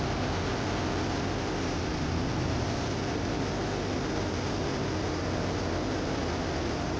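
River water pouring over the concrete lip of a sluice gate and crashing into a churning pool below: a steady, unbroken rush of falling water.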